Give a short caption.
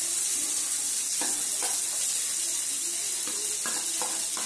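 Chopped onions hitting hot oil in a nonstick kadai, starting a sudden loud sizzle that carries on as a steady hiss while they sauté. A wooden spatula stirs them.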